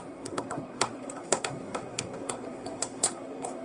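Metal spoon stirring a chilli-and-toasted-rice dipping sauce in a small glass bowl, its tip clicking lightly and irregularly against the glass. Faint.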